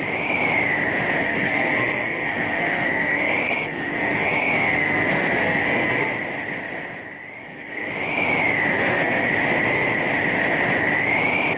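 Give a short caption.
Steady rushing air noise with a thin whistle that wavers up and down.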